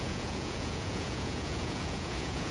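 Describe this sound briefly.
Waterfall in heavy flood: a loud, steady rush of floodwater pouring over rock ledges and churning through rapids.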